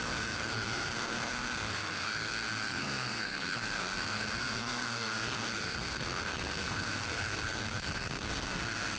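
Quadcopter's electric motors and propellers whining steadily in flight, loud and close, picked up by a camera mounted on the frame, over a broad rushing noise.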